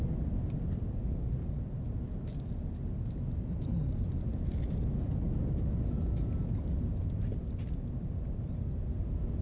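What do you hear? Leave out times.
Steady low outdoor rumble with a rough, fluctuating texture.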